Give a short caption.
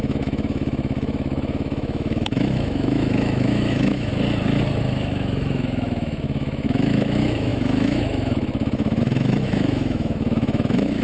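KTM EXC enduro motorcycle engine, off-road, revs rising and falling with the throttle over rough ground, with a few brief knocks and clatter as the bike hits rocks.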